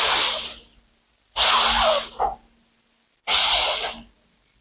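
A girl's voice making the unvoiced phonic 's' sound as a pronunciation drill: a hissing 'sss' three times, each just under a second long, with short pauses between.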